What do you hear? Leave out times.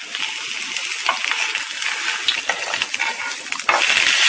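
Rehydrated dried pollack frying in hot grapeseed oil in a nonstick pan, sizzling, with light clicks of metal tongs against the pan as the fish is turned.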